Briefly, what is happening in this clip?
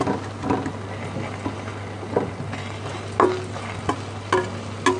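Steel spatula stirring a thick masala in a stainless steel pan, with irregular scrapes and sharp knocks against the pan over a faint sizzle.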